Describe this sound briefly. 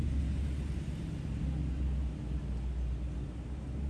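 City street traffic: a steady low rumble of vehicles.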